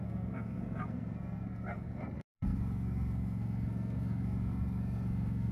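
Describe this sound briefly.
John Deere D130 riding lawn mower's engine running at a steady pitch as the mower drives across the lawn.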